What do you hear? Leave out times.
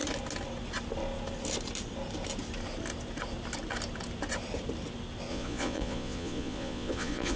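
Small plastic Lego bricks clicking and tapping as loose pieces are picked through on a wooden tabletop and fitted onto a model. There are a few sharp clicks scattered through.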